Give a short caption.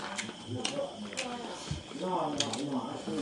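Men's voices talking and murmuring in low tones, with the small smacks and clicks of people eating with their hands. A faint thin high tone runs steadily underneath.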